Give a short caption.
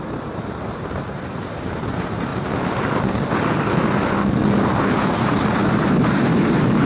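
Wind rushing over the microphone of a camera on a moving Yamaha Thundercat sport bike, with the bike's inline-four engine running underneath.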